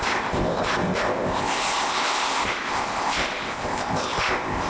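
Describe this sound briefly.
Diwali firecrackers burning.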